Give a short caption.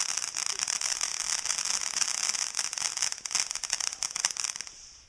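Ground fireworks fountain spraying sparks.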